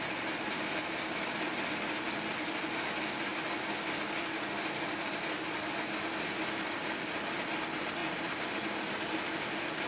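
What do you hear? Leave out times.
Metal lathe running and turning a motorcycle gearbox shaft, a steady machine hum with a hiss of cutting.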